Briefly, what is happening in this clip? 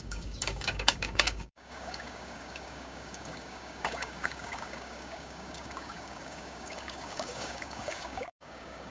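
A machete working thin bamboo strips: a run of sharp, irregular clicks, knocks and scrapes as the blade splits and shaves the bamboo. Later comes a steady rush of flowing river water.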